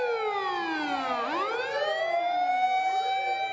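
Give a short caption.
Fire engine siren wailing.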